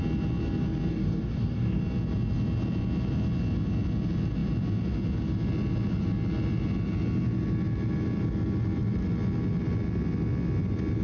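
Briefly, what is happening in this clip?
Inside the cabin of a Boeing 737-800, its CFM56 turbofan engines running at takeoff thrust through the takeoff run and lift-off: a steady, loud low rumble with several steady whining fan tones on top.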